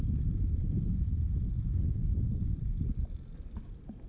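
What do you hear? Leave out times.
Wind buffeting the microphone of a camera on a road bike while riding, mixed with tyre noise on asphalt, as a loud, uneven rumble.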